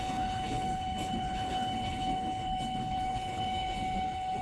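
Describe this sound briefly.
A level-crossing warning bell rings steadily on one high tone.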